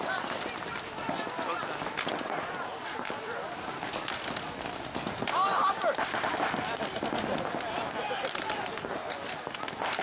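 Pump paintball markers firing across the field in scattered pops and quick strings of shots, thicker near the end, with players shouting about halfway through.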